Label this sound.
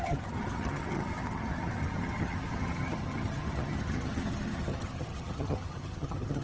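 crossing bell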